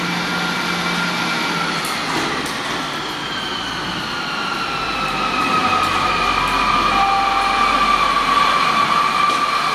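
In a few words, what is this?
train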